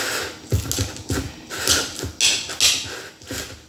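A spoon scraping and clinking against the inside of a glass jar in irregular strokes as it presses down packed fermented rice and fish, with a few sharper clicks in the second half.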